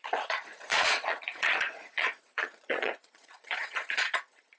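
Cardboard box and clear plastic packaging being handled as a vinyl figure is slid out of its window box: a run of short rustles, crinkles and scrapes, with a louder thump about half a second in.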